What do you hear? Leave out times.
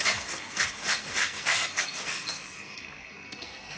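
Air hissing at a refrigerator compressor's copper line and hose coupling as the hose is switched from discharge to vacuum.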